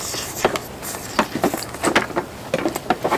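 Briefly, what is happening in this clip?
Close-up eating: chewing and biting, with utensils scraping and clinking on a cast-iron cauldron-lid griddle in short irregular bursts over a steady background noise.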